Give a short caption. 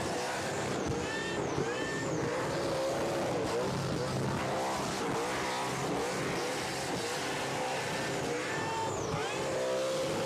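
Supercharged big-block V8 of a Holden VE Commodore held at high revs through a burnout, the revs wavering up and down over and over, with the rear tyres spinning against the pavement.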